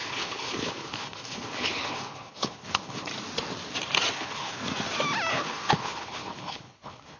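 Soft handling noises with scattered light clicks and knocks as a small wooden chest is opened and a name card drawn from it. The sound drops out almost completely for most of the last second.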